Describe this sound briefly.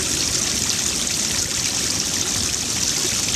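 A steady rushing hiss, even throughout, with no clear single event standing out.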